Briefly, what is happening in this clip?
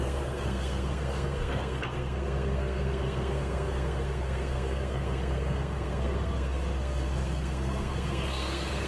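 Shantui ME210LC-1 crawler excavator's diesel engine running steadily under load as it digs soil, with a few sharp knocks along the way.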